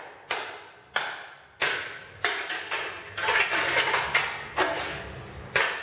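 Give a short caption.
Experimental noise performance: a run of sharp struck hits, each ringing out briefly.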